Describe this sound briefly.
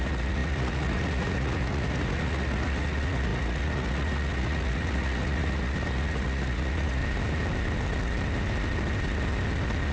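Aircraft in flight, engine noise as heard on board: a steady, loud deep rumble with a high, steady whine above it, unchanging throughout.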